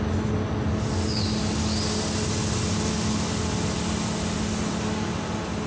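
VB2N double-deck commuter train coming to rest, with a steady low hum from the train. About half a second in, a loud hiss of compressed air starts, lasts about four seconds and fades.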